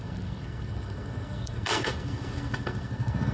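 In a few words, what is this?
engine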